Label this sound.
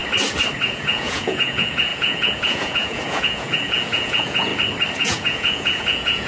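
night chirping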